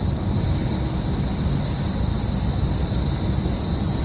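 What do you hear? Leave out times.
Steady high-pitched trilling of insects, with a low rumble of city traffic underneath.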